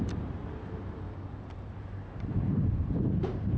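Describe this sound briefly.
Wind buffeting the camera microphone in gusts.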